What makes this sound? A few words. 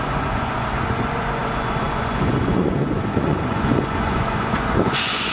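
dump truck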